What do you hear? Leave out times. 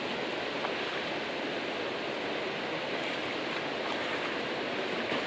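Fast-flowing river rapids rushing steadily, with a few faint brief ticks.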